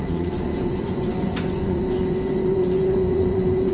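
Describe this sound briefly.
A modern low-floor electric tram heard from inside while running.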